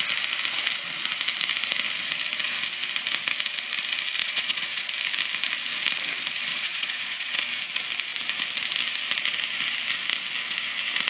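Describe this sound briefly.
Stick (arc) welding with a 6013 electrode: the arc crackles and sizzles steadily as a build-up bead is laid on a steel snowmobile ski wear bar.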